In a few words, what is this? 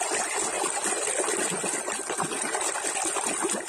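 water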